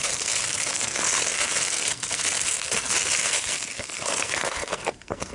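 Clear plastic wrapping crinkling and crumpling as it is handled around a camera lens and balled up in the hand; near the end the crinkling thins to a few separate taps and rustles as hands go into the cardboard box.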